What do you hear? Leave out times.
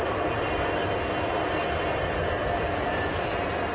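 Airbus A380's four Engine Alliance GP7200 jet engines roaring with a faint whine as the aircraft rolls out on the runway after landing.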